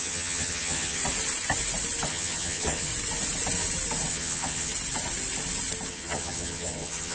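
Ground spice paste and lime leaves sizzling steadily in hot oil in a frying pan while a wooden spatula stirs it, with repeated light scrapes and taps of the spatula on the pan. The paste is being sautéed until cooked.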